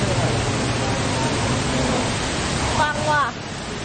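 A torrent of water from a theme-park flood effect pouring down close by, a loud steady rush. People's voices cry out briefly about three seconds in, and the rush eases slightly near the end.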